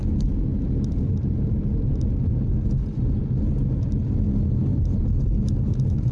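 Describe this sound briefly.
Steady low rumble of engine and tyre noise inside the cabin of a Citroen C3 Aircross, its 1.2-litre turbo-petrol three-cylinder engine pulling gently at low revs while cruising at about 40–45 km/h.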